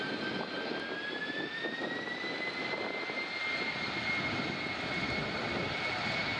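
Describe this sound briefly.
Boeing 747-400's four turbofan engines spooling up to take-off thrust.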